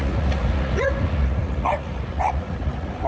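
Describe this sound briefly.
Dog yipping during rough play.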